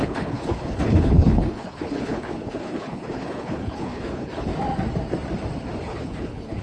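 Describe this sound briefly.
PATH Kawasaki PA-5 train approaching and pulling into the station.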